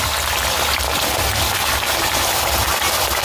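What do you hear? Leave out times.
A poori deep-frying in hot ghee in a kadhai.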